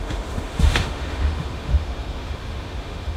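Wind buffeting the microphone as an uneven low rumble over a faint hiss, with light rustling and one brief sharper rustle about half a second in.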